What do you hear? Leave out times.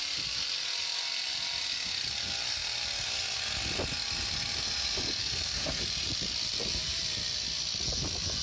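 Chainsaw on an Alaskan mill ripping lengthwise through a large ash log, running steadily under load with its pitch wavering slightly as the chain cuts.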